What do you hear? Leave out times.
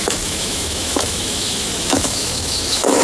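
Outdoor country ambience of birds chirping and trilling in several short bursts.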